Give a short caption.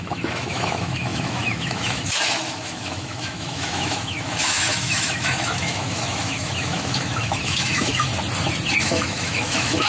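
A flock of chickens clucking and cheeping around a feeder, with wings flapping and scattered sharp knocks and clicks.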